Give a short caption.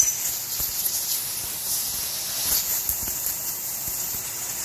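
A pointed metal hand tool scraping hardened resin out of cracks in a pine slab.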